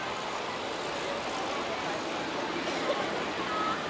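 Steady outdoor background noise with faint, distant voices.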